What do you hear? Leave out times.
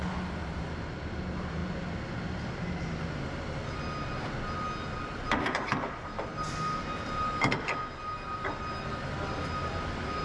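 A large engine running steadily at idle.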